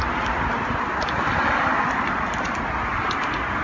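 A car door, the Mercedes S63's, thuds shut at the very start. Steady open-air background noise follows, with a few faint clicks.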